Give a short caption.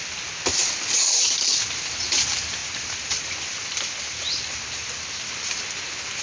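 Nipa palm fronds and dry leaves rustling and crackling as someone pushes through and grabs at them, in short irregular bursts.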